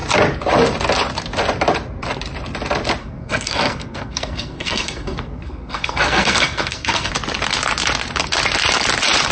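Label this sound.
snack wrappers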